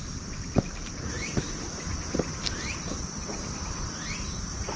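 Footsteps at a walking pace, a sharp step about once a second, over a steady high-pitched insect drone. A short rising chirp repeats every second or so.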